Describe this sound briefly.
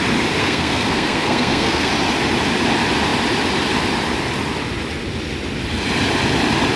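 Sea waves breaking and washing up the beach.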